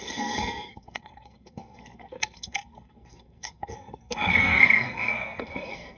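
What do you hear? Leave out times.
A man slurping and chewing instant cup ramen noodles, with irregular wet slurps and lip-smacking clicks.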